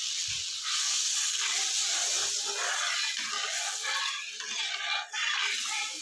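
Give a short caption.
Perforated metal skimmer stirring and scraping through masala gravy in an iron kadhai, with a sizzling hiss as just-added water meets the hot fried masala.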